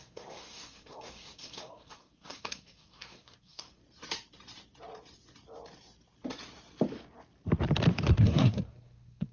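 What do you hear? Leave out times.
Tissue paper in a clothing box rustling and crinkling as it is handled and pulled aside, with a jacket being lifted out. Two spells of loud, muffled bumping.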